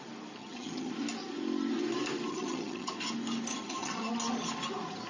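Metal spatula stirring and scraping curry gravy in a metal kadai on the heat, with several sharp clinks of the spatula against the pan and a light sizzle.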